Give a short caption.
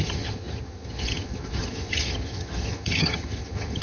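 Small plastic doll accessories handled by hand: scattered light clicks and taps with brief rustles.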